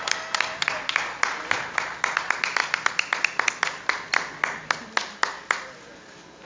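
One person clapping hands: sharp, separate claps at about five a second, stopping about five and a half seconds in.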